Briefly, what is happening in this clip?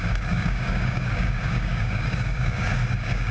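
Steady wind rush and wet-road tyre hiss from a Yamaha Super Ténéré cruising at highway speed, with the bike's parallel-twin engine running underneath. Scattered sharp ticks of rain hit throughout.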